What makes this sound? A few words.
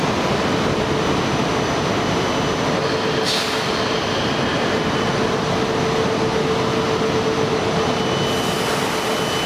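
train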